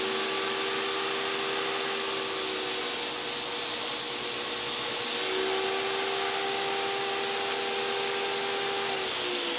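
Table saw running and ripping 3/16-inch luan plywood into strips. Near the end the motor is switched off and its whine falls in pitch as the blade spins down.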